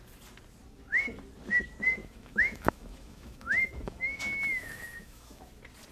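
A person whistling: a few short notes that each slide up to a high pitch, then one long held note that drops a little at its end.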